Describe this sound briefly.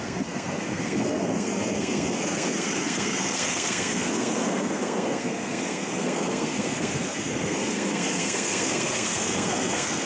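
Rough sea surf breaking and washing over the shore rocks, with strong wind buffeting the microphone.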